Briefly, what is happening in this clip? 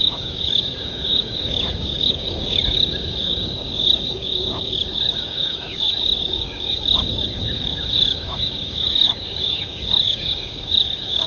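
Steady night chorus of crickets, one constant high trill, over a low shifting rumble.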